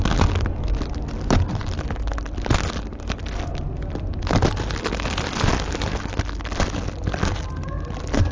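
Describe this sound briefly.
Garlic bulb being pulled apart by hand into cloves: irregular dry cracks and crinkles as cloves snap off and the papery skin rubs, over a low steady hum.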